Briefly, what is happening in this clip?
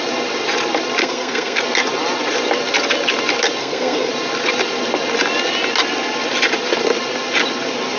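Scattered sharp clicks and taps as dividers are handled and fitted into a plastic hard case, over a faint steady background hum.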